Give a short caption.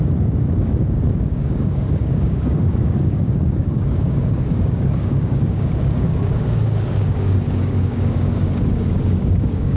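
A boat engine running steadily, with wind buffeting the microphone and the rush of choppy water.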